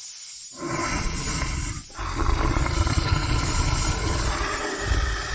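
Lion roaring, starting about a second in, with a brief break after another second and then a long, rough rumble.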